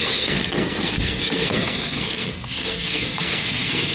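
Two Air Hogs Hyper Tracks remote-control tracked toys driving on a hard wood floor: a steady rasping whir of their small electric motors and plastic treads, with a few sharp clicks and knocks scattered through it.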